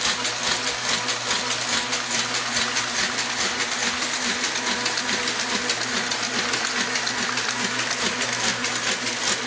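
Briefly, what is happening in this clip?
Hamada 600 offset printing press running: a steady, rapid mechanical clatter from its gears and cams, over a constant low hum.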